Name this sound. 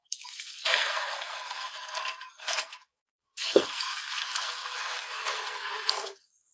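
running water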